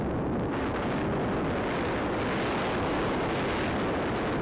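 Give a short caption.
Airflow rushing over the microphone of a mobile phone carried on an RC glider in flight: loud, steady wind noise with no break.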